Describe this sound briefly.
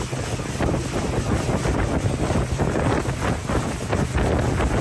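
Wind buffeting the microphone on a small motorboat under way across choppy water, over the steady low hum of its motor and the wash of water along the hull.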